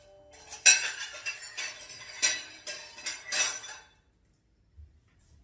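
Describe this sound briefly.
Dishes and kitchen utensils clinking and knocking: a run of separate knocks, some with a short ring.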